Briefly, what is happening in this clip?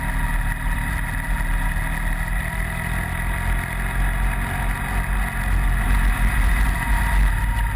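Motorcycle engine running under load, heard from on board, with wind and road noise.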